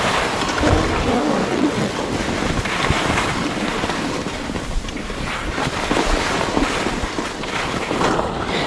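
Skis hissing and scraping over tracked, chopped-up snow during a downhill run, with a few brief louder scrapes. Wind rushes over the head-mounted camera's microphone.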